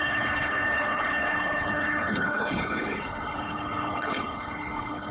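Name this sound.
injection moulding machine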